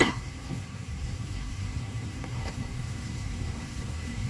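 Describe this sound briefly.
Chopped onions sizzling in a frying pan over a wood fire.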